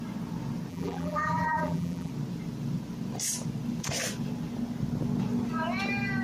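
Siamese cat meowing twice, once about a second in and again near the end, each cry arching up and down in pitch. Just past the middle come two short hissy bursts, the second the loudest sound, over a steady low hum.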